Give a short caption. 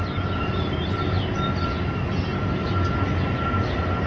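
Boeing KC-135R Stratotanker's four CFM56 (F108) turbofan engines at taxi power.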